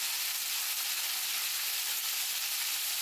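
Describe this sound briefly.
Tilapia pieces sizzling steadily as they fry in hot mustard oil in a wok.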